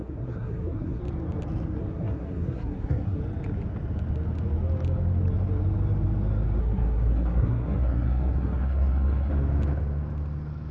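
Low, steady road rumble of a vehicle ride that grows louder towards the middle and fades near the end, with voices faintly under it.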